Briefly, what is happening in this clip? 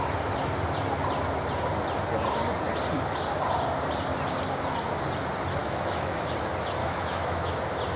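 Insects droning steadily.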